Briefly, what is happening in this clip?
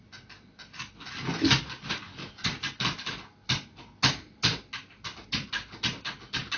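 Arcade stick with a Crown 303 joystick being played: clicking from its push-buttons and lever.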